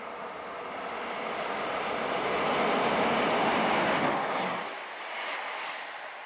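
Class 158 diesel multiple unit passing through at speed without stopping. The rush of the train builds as it approaches, is loudest about two and a half to three and a half seconds in as it goes by, then falls away and fades.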